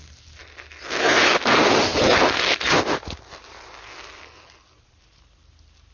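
Rustling and scraping from a handheld phone's microphone being jostled and rubbed against bedding and clothing, in several loud bursts over about two seconds, then dropping to near silence near the end.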